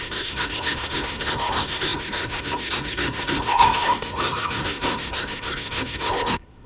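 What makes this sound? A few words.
sandpaper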